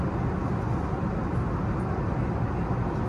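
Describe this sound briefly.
Steady, unbroken cabin noise inside an Airbus A380 airliner, a constant low drone of airflow and engines.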